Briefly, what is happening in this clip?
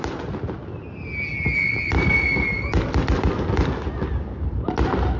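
Consumer aerial fireworks going off in quick succession: repeated bangs and pops of bursting shells.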